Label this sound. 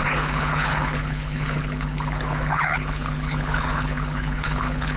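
animal call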